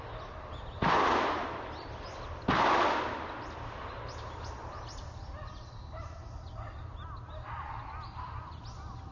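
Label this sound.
gunshot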